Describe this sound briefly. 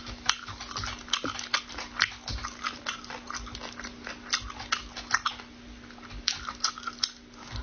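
Close-up chewing and biting of spicy chicken feet and cartilage bones: continuous wet crunching with many sharp clicks and smacks. A faint steady low hum runs underneath.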